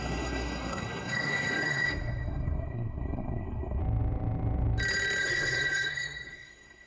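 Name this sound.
telephone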